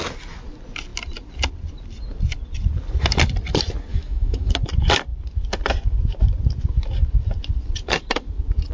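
Scattered clicks and knocks from a camera and a long telephoto lens being handled, over a steady low rumble.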